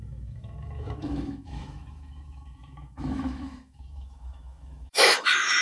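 Jaguar growling in a low rumble, with two louder grunts about one and three seconds in. Near the end it cuts off abruptly and a much louder, harsh rasping noise follows.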